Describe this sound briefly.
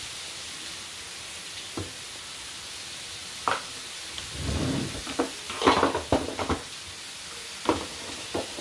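Onions sizzling in a frying pan on a gas hob, while a wooden spatula scrapes and knocks against the pan as they are stirred. The knocks come in bursts.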